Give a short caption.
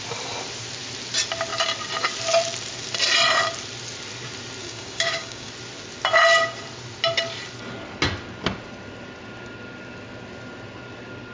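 Diced potatoes sizzling in a frying pan while a utensil scrapes and stirs them.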